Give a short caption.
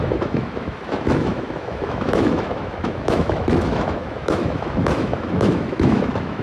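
Many fireworks going off at once across the neighbourhood: more than a dozen sharp bangs at irregular intervals, over a constant crackle of smaller reports.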